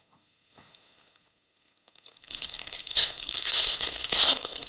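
Mostly quiet at first. About halfway in, a foil trading-card pack is torn open by hand, and its wrapper crackles and crinkles for about two and a half seconds.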